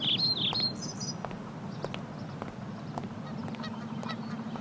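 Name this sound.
songbird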